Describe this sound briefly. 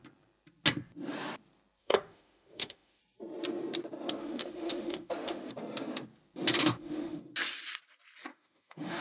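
Small magnetic balls clicking and snapping together as they are pulled apart and stacked by hand, with stretches of dense rattling where many balls roll and rub against one another at once.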